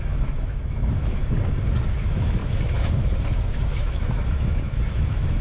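Steady rumble of a vehicle on the road, tyre and wind noise, heavy in the low end and even in level.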